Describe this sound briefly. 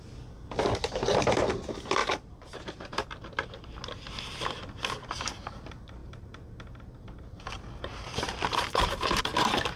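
Cardboard box and thin clear plastic tray being handled and opened.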